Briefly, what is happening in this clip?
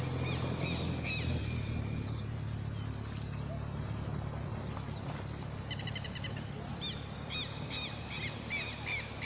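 Insects buzzing steadily at a high pitch.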